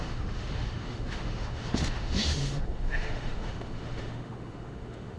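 Wind buffeting a body-worn action camera's microphone on a kayak at sea, with water washing against the hull. About two seconds in there are a few short bursts of rustling as a tautog is grabbed in the landing net.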